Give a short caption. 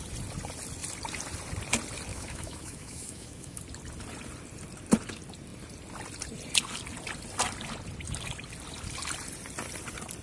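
A hand groping through shallow muddy water and soft mud: irregular small splashes, slops and squelches, scattered throughout.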